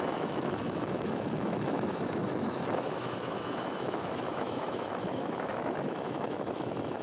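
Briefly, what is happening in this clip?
Steady wind noise on the microphone of a motorcycle moving at road speed, with its engine and tyre noise running underneath.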